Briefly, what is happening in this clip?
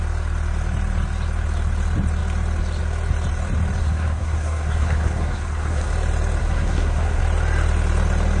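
Indo Farm 3055 NV 55 hp diesel tractor engine running under heavy load while hauling a fully loaded trolley.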